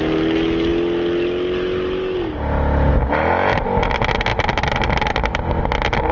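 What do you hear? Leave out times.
Jaguar F-Type R Coupe's supercharged 5.0-litre V8 and its exhaust.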